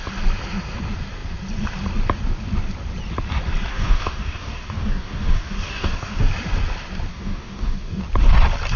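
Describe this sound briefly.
Small waves washing on a sandy shore, with wind rumbling on the microphone.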